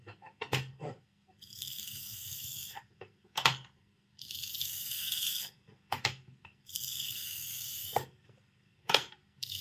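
Hornby Class 3F Jinty OO-gauge locomotive chassis running on a test track in four short runs of about a second and a half each, a high-pitched whirring buzz from its small DC motor and gears. Sharp clicks come between the runs. The motor is running again now that a copper strip links its contact to the wheel pickup.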